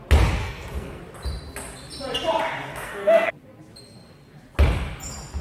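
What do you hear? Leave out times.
Table tennis rallies in an echoing sports hall: the ball clicking off bats and table amid heavier thuds from the players' footwork.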